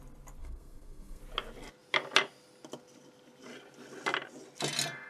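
Small clicks and taps of a new USB plug connector and a little circuit board being handled and fitted together, with a few sharper metallic ticks in the second half, the last one ringing briefly.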